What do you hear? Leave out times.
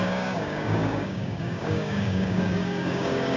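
Porsche 718 Cayman GT4 race car's flat-six engine at full throttle, heard from inside the cockpit. The note climbs through the revs, drops sharply at each gear change or braking point, and climbs again, several times over.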